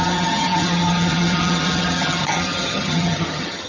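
Steady electrical hum or buzz that fades out about three and a half seconds in, with a single sharp tap of a knife on a plastic cutting board about two and a half seconds in.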